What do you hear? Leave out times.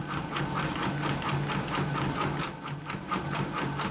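Motorised treadmill running with a steady hum while a Labrador trots on the moving belt.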